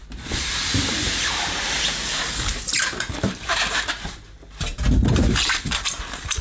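Packaging being handled as the carpet washer is pulled out of its cardboard box: polystyrene and cardboard scraping and rustling for a couple of seconds, then more scrapes. About four and a half seconds in comes a loud, heavy bump.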